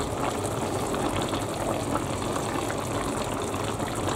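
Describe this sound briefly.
Juices of a beef-and-vegetable stew simmering in an open pot, a steady quiet bubbling. The meat and vegetables are stewing in their own released juices with no water added.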